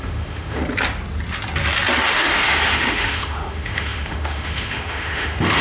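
Rustling handling noise that swells for about two seconds, then a single sharp knock near the end, over a faint steady hum.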